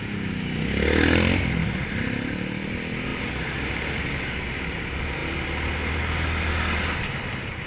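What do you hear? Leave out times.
Small automatic scooter engine running on the move, with wind noise on the handlebar-mounted microphone.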